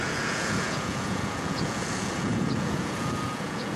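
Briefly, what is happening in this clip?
Outdoor ambience.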